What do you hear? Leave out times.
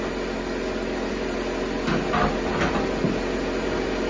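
Pneumatic brad nailer firing nails into pine ceiling boards: sharp single shots at irregular intervals, a dozen or so in all.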